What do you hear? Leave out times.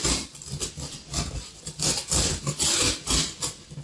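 Cardboard shipping box being slit and torn open with a thin blade: a run of irregular scraping, rustling and sharp crackles of cardboard.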